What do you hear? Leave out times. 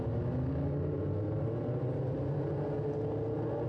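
A field of dwarf race cars, their motorcycle engines running hard on a dirt oval, several engine notes overlapping and rising and falling in pitch as the cars lift for the turns and accelerate down the straights.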